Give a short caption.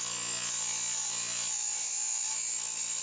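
Bench grinder's coarse wheel grinding a soft steel threading-tool blank freehand: a steady high hiss over the motor's hum.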